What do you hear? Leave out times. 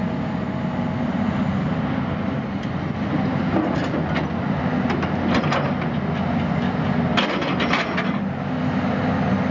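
John Deere 370C excavator's six-cylinder turbo diesel running steadily under load as the boom, stick and bucket move, with a steady whine above the engine.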